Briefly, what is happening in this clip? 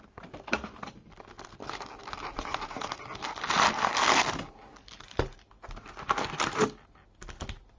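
Plastic wrapping on trading-card packs being torn open and crinkled in a series of irregular bursts.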